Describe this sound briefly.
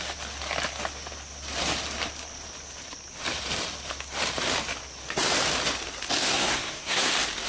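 Footsteps and the crackle and rustle of dry leaves, twigs and brush underfoot and against the body as someone pushes through thick undergrowth.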